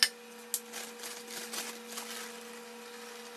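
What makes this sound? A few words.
mallet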